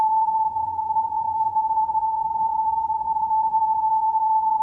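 A pure 880 Hz sine-wave test tone, the note A5, held at one steady pitch and level.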